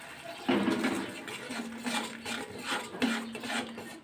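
Metal spatula scraping and knocking against a metal kadai while a spice and mustard paste is stirred and fried in oil. The strokes start about a second in and come in a quick irregular run, several followed by a short ring from the pan.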